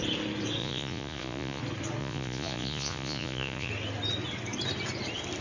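A motor vehicle's engine running steadily at low speed, with short high chirps over it.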